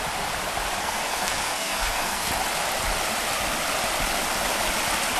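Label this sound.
creek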